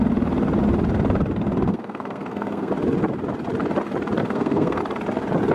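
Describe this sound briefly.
Helicopter hovering low and setting down on its landing skids, its rotor and engine noise loud and steady.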